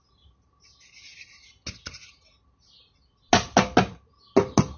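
Sharp metallic clicks in two quick runs of about four each, one past the middle and one near the end, after a faint scrape and a couple of lighter clicks: metal parts of an opened Pedrollo jet pump being handled and knocked together.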